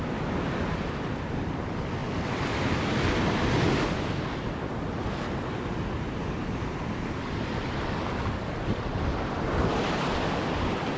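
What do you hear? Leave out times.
Ocean surf breaking.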